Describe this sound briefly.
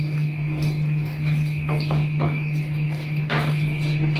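Wet squelching and smacking of a hand kneading raw chicken liver pieces with spice powders and ginger-garlic paste on a plate, in short irregular squishes.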